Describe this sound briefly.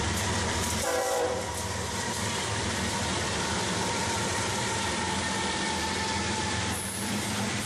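BNSF double-stack container freight train passing.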